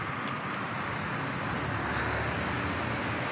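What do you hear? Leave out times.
Road traffic passing close by. A Mercedes-Benz coach bus goes past.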